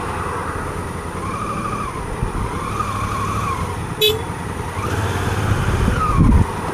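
Honda Africa Twin CRF1000L's parallel-twin engine revving up and easing off three times as the bike filters slowly between cars. There is a single sharp click about halfway through.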